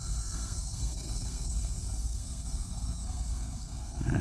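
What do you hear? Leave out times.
Insects keep up a steady, high-pitched outdoor chorus.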